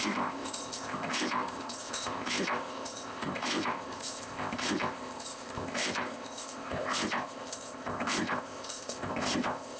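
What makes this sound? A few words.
punch press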